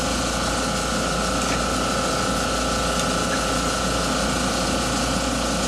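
Steady drone of a small electric motor, a constant whine over a low hum, running without a break.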